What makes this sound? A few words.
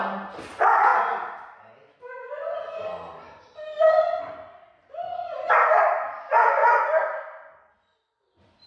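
dog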